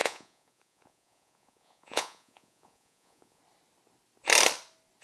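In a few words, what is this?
impact wrench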